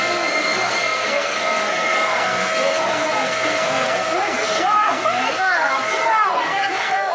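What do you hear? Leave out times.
Stand mixer motor running steadily with a whine, driving a pasta cutter attachment while sheets of fresh dough are fed through and cut into noodles.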